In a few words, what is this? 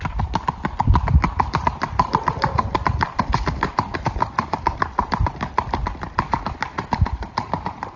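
horse hooves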